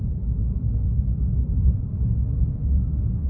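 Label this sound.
train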